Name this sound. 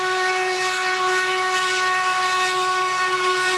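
steam whistle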